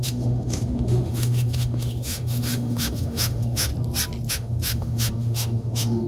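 A wire fitting brush scrubbing copper pipe in quick rasping strokes, about three to four a second, cleaning the copper before it is sweated (soldered).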